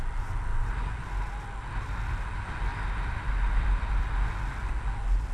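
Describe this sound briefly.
Wind rushing and buffeting over an action camera's microphone as a skier descends, with the skis hissing over snow.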